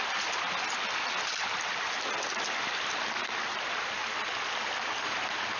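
Creek water running steadily, an even rushing hiss, with a few faint clicks from small fishing tackle being handled, the clearest about one and a half and three and a half seconds in.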